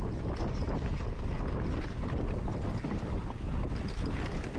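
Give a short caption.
Mountain bike descending a rough enduro trail: heavy wind buffeting the camera's microphone, with tyres rumbling over dirt and rock and frequent irregular knocks and rattles from the bike.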